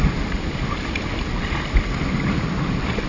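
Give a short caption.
Double-bladed kayak paddle dipping and splashing in the water in irregular strokes, over a steady low rumble of wind on the microphone.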